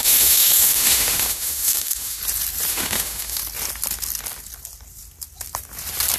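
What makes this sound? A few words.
rustling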